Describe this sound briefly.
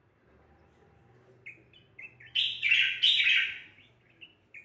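Caged common bulbul singing.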